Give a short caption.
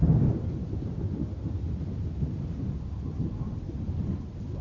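Muffled low rumbling noise and knocks picked up by a body-worn action camera as its wearer scrambles over boulders.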